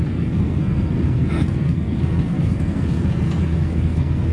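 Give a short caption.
Airbus A319 jet engines and airflow heard from inside the cabin during the climb after takeoff: a loud, steady low roar with a faint steady hum above it.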